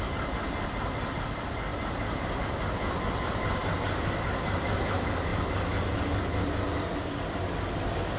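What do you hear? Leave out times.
Several Canadian National diesel-electric freight locomotives rumbling past at slow speed with their engines running.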